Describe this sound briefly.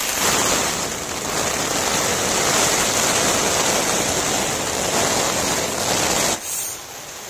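Heavy rain falling on a tent, heard from inside as a steady hiss.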